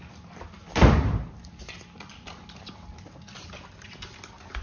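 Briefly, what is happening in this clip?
French bulldog puppies nursing from their mother, with wet snuffling, suckling and small grunts.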